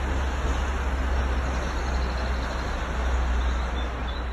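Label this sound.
boat engine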